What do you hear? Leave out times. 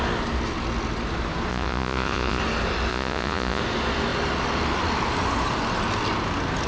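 Street traffic: motor vehicles driving past.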